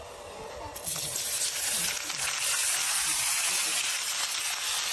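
A steady hiss that sets in about a second in and holds without a break.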